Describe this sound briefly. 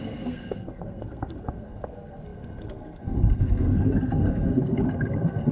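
A scuba diver breathing through a regulator underwater.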